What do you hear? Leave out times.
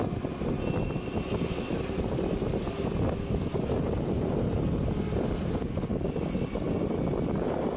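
Wind on the microphone and road noise from a moving vehicle, a steady low noise.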